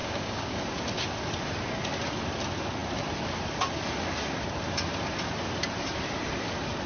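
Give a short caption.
Scissor jack being cranked by its handle to lift the car: a few faint, irregular clicks over a steady low hiss.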